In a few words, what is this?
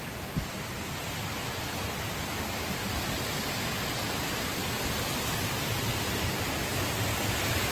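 waterfall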